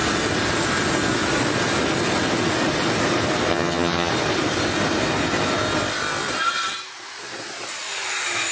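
Handheld electric circular saw cutting through a wooden plank. About seven seconds in the cut ends and the saw runs on more quietly, its pitch falling.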